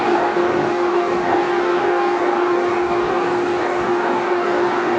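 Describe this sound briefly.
Steady drone of shipyard machinery.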